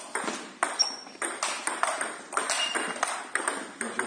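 Table tennis ball in a rally, clicking sharply off the bats and the table, about three clicks a second.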